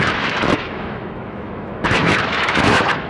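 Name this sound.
firework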